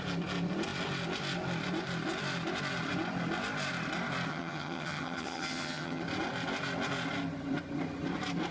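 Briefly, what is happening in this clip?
Ducati Panigale 899's Superquadro V-twin engine running hard on the stand and being revved over and over, its exhaust loud throughout.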